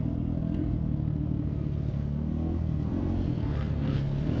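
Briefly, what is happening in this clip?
A 450cc four-stroke single-cylinder motocross bike engine heard on board while racing, revving up and falling off again and again as the rider accelerates, shifts and backs off. Wind buffets the on-board microphone, and there are scattered clattering knocks over the rough track.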